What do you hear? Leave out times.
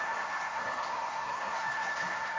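Model freight train rolling along the layout track.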